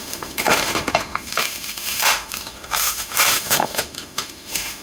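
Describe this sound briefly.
Clear plastic blister of a Hot Wheels toy-car blister card being peeled and torn off its cardboard backing by hand: irregular crinkling and sharp plastic crackles.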